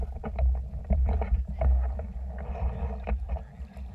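Water slapping and splashing against a small boat's hull close to a low-mounted GoPro, in a run of short irregular splashes and knocks. A heavy low rumble of wind and motion on the microphone lies under it, and a brief spell of rushing hiss comes about two and a half seconds in.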